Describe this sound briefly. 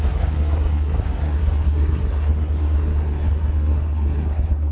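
Low, steady drone of a ferry's engines, heard aboard the moving ship, with a constant haze of wind and water noise over it.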